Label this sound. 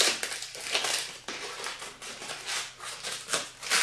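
packing paper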